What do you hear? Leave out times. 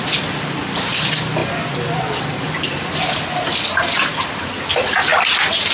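Water splashing and sloshing in a plastic tub as a young macaque swims and paddles in it, in irregular splashes.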